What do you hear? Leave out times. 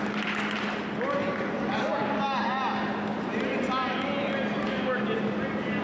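Gym crowd noise with shouted voices from spectators and coaches over a steady low hum.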